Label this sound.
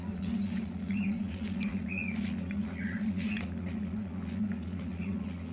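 bird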